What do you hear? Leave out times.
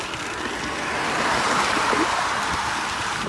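Trek Powerfly 5 electric mountain bike ridden at speed on pavement: wind rushes over the microphone and the tyres hum.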